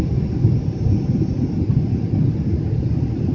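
Steady low rumble of a Boeing 777's engines and airflow heard inside the passenger cabin, with the airliner in its climb after takeoff.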